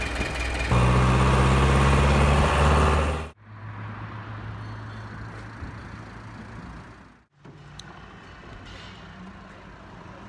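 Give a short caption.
Başak tractor's diesel engine running steadily, loud.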